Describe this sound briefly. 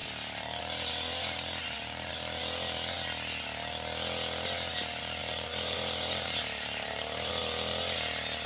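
Backpack brush cutter with a round metal blade running while cutting grass.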